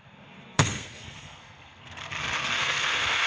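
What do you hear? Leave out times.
Aerial firework shells bursting with sharp bangs, four in all.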